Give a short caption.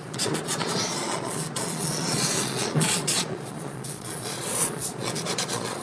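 Pen nib scratching across paper as a figure is drawn in ink: an irregular run of short and longer strokes.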